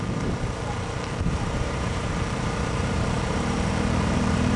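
An engine running steadily under a wash of outdoor noise, with a steady hum that comes in and strengthens about three seconds in.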